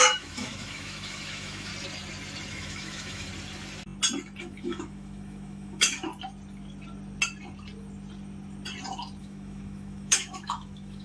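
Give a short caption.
Metal spatula stirring a curry in a metal kadai, knocking and clinking sharply against the pan now and then.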